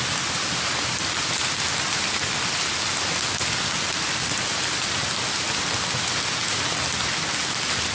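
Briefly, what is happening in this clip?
Steady, dense rain with scattered sharp pops and crackles from a log fire mixed in, a dozen or so through the stretch.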